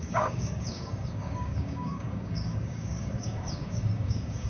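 Chicks peeping: many short, high notes that fall in pitch, several each second, with one short lower call about half a second in, over a low steady rumble.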